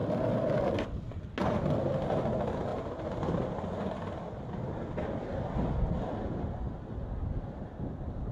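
Skateboard wheels rolling on concrete. The rolling drops out for about half a second, then comes a single sharp clack, and the rolling carries on, slowly fading.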